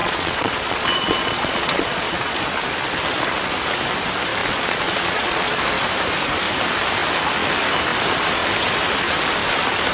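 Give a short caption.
Steady rain falling on umbrellas and a wet street, growing slightly louder.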